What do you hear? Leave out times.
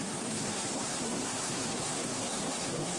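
Ocean surf breaking and washing in a steady roar, with wind buffeting the microphone.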